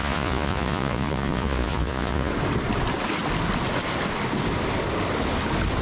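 Sea surf washing and breaking against rocky shore, a steady loud rush, with wind buffeting the microphone.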